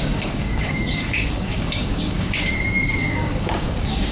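A bird calling twice: each call a sharp note followed by a short steady whistle, over faint outdoor background noise with a few light clicks.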